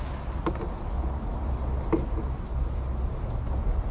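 A Freeze Miser freeze-protection valve being threaded onto an outdoor hose faucet: a couple of faint clicks, over a low steady rumble and faint, evenly repeating high chirps.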